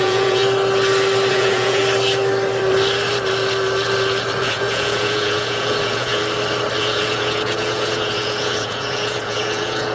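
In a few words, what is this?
shop vacuum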